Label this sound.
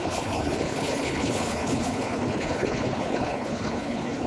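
freight train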